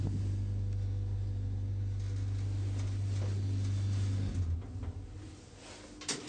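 Elevator car travelling with a steady low hum from its drive, which dies away about four seconds in as the car comes to a stop. Two sharp knocks follow a second or so apart, from the stopping and door mechanism.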